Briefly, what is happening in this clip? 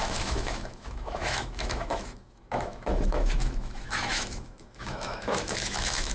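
Foil-wrapped baseball card packs and their small cardboard box handled and opened by hand: bursts of crinkling and tearing rustles, with two brief pauses.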